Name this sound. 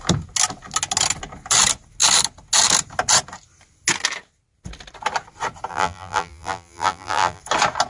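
ratchet wrench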